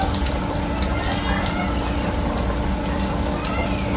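A large pork chop, just lowered into an electric deep fryer, frying in the hot oil: a steady bubbling sizzle with scattered small crackles.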